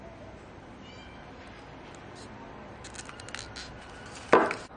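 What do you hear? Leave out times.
Paper packing and a clear plastic candle tray rustling and crinkling as they are handled and unpacked from a cardboard box. The sound comes as a series of short crinkles and rustles.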